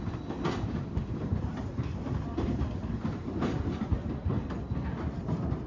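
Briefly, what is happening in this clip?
A Hiroshima Electric Railway 5000-series Green Mover low-floor tram rolling past close by over the station's points and rail joints. It makes a low rumble.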